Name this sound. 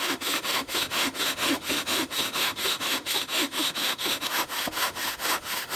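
bow saw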